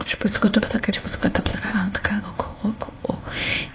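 Light language: a person's voice giving fast, half-whispered nonsense syllables full of tongue clicks and short voiced sounds, with a drawn-out hiss near the end.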